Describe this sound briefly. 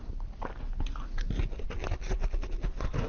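Close-up biting and crunching of a hard frozen, pepper-shaped piece of ice: teeth crack off chunks and chew them, in many sharp cracks one after another.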